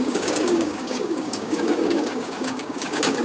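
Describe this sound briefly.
A loft full of pigeons cooing together, a continuous overlapping low cooing from many birds.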